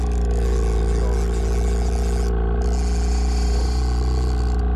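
Trolling reel being cranked, a steady gear whir in two long stretches with a short break about two and a half seconds in, over the steady low drone of the boat's motor.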